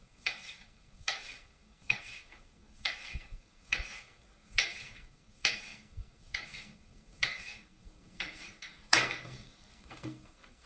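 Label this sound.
knife chopping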